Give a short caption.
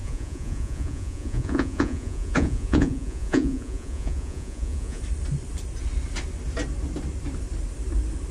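Scattered knocks and clicks of an upholstered kick panel being pushed and handled into place against a truck's door pillar.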